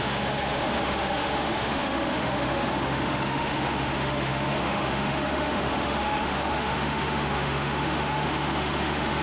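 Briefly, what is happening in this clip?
Kubota L5018 tractor's diesel engine running steadily while it drives a Maschio rotary tiller through flooded paddy mud, with a thin steady whine above the engine note.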